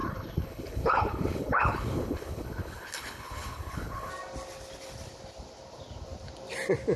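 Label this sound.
dog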